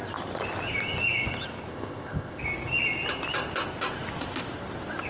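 A bird calling: short two-pitched chirp phrases repeated about every two seconds. In the middle there are a few sharp clicks and taps from handling a book and the gel block.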